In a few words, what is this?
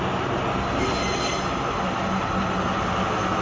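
train wheels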